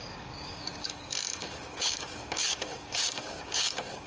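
Socket ratchet wrench tightening a bolt. Each return stroke gives a short burst of ratchet clicking: one right at the start, then after a pause a steady run of them, nearly two a second.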